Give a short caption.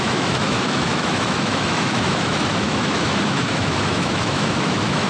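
Steady, unbroken rush of river water pouring through the open gates of a barrage.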